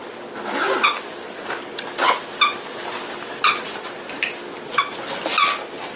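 A plush squeaky toy squeaks in short chirps about half a dozen times as a Miniature Pinscher bites down on it. The loudest squeak comes near the end.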